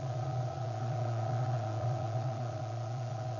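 A steady low hum, with fainter higher tones above it that waver slightly.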